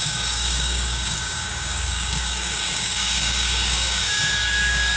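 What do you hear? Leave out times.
Norfolk & Western 475, a 4-8-0 steam locomotive, standing and hissing steadily.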